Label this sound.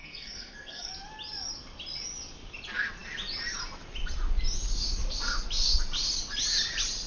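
animal calls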